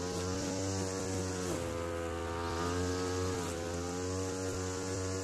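Small two-stroke engine from a TU26 sprayer, driving a homemade remote-controlled lawn mower, running steadily at high speed. Its pitch dips and rises slightly a couple of times as the mower moves over the grass.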